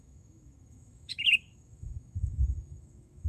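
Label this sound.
bulbul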